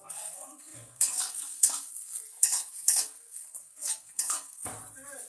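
Flat metal spatula scraping and clinking against a steel kadai as fried soya chunks are stirred and turned, in uneven strokes over a light sizzle.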